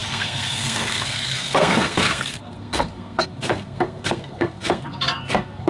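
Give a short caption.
Restaurant kitchen work.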